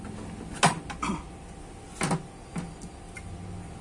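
Handling clicks and knocks from a Maktec MT583 circular saw as its bevel adjustment is worked and the steel base plate tilted by hand: about six sharp clacks, the loudest about a second in and a close double knock just after two seconds.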